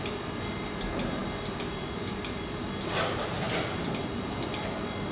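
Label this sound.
repair machine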